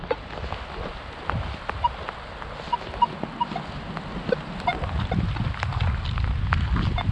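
Minelab X-Terra Pro metal detector giving a few short, separate beeps as its coil is swept, over wind rumbling on the microphone and scattered clicks.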